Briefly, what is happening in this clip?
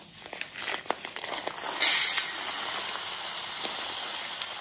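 Dry breadcrumbs pouring from a plastic bag onto a metal baking tray.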